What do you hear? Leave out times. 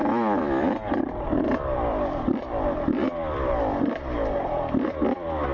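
Yamaha YZ85 two-stroke dirt bike engine being ridden, its pitch rising and falling over and over with the throttle. Scattered knocks and rattles come from the bike jolting over the rough trail.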